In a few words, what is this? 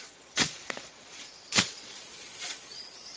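hand tool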